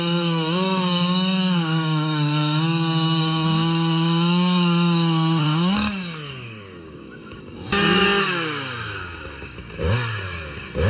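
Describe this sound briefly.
Large chainsaw at full throttle, cutting steadily through a big log.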